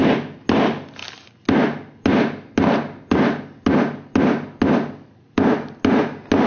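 Metal meat mallet pounding hard green sweet gum seed pods inside a plastic freezer bag on a countertop: about fourteen sharp blows, roughly two a second, with a short gap a little after halfway. Each blow cracks the pods' hard outer shells.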